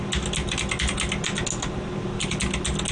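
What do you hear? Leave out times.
Typing on a computer keyboard: two quick runs of keystrokes with a short pause between them.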